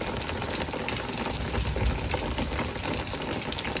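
Heavy rain pouring down in a thunderstorm: a steady hiss of falling rain with dense pattering of drops on concrete and plastic.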